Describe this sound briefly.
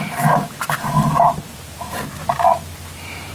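Small clicks and light scrapes from a plastic model locomotive being handled and turned over in the hands.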